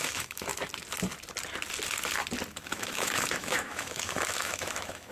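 Pink metallic plastic bubble mailer crinkling and rustling as it is pulled open and handled, a dense run of small crackles that eases off near the end.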